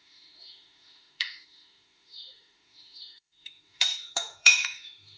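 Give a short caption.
Cutlery clinking against dishes as ketchup is spooned from a glass bowl.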